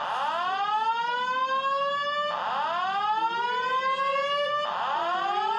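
Ceiling-mounted fire alarm horn sounding: a loud whooping tone that sweeps up in pitch and levels off, repeating about every two and a half seconds, three times.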